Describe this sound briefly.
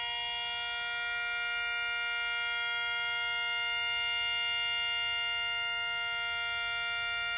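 3D-printed miniature 500DHTT dual-tone siren running up.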